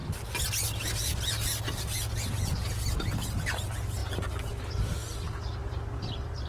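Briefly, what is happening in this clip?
Crackling rustle of grass and leaves while a fish is yanked out of a small water hole on a line and swung through the air.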